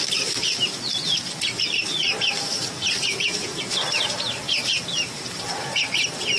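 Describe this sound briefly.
A small flock of seven-week-old chickens peeping in quick, short, high cheeps that fall in pitch, faint and almost continuous, as they eat treats.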